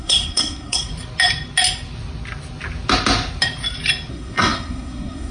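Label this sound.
spoon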